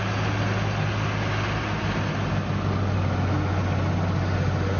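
Large six-wheel fire truck's engine running steadily with a deep even hum, under the hiss of water jetting from its roof-mounted water cannon.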